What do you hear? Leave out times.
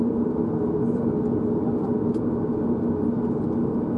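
Cabin noise of a Boeing 737 MAX 8 taxiing, heard from a window seat over the wing: its CFM LEAP-1B engines at idle give a steady hum with a couple of held tones.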